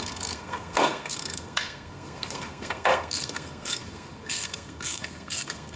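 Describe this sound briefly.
Socket ratchet on a long extension clicking as it is worked back and forth on a bolt in an engine bay.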